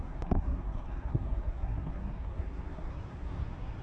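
Wind rumbling on the camera microphone over the steady noise of street traffic, with one brief thump about half a second in.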